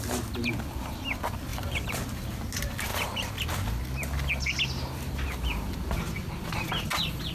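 Young white broiler chickens peeping: many short, high cheeps from several birds, scattered and overlapping, with a sharp knock about seven seconds in.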